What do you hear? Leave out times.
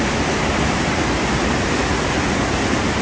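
Loud, steady rush of whitewater: the Banias stream, swollen by winter rains, pouring over boulders and small cascades.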